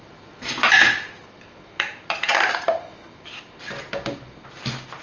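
A sheath knife being handled and pushed into its sheath on a tabletop: a loud scrape about a second in, then a click and another scrape, followed by smaller knocks and rustles.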